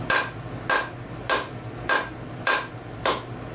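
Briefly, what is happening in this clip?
A 2.5-pound hand sledge hammering the red-hot end of a one-inch steel bar on an anvil.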